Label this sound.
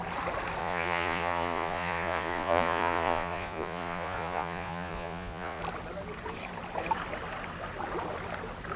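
waves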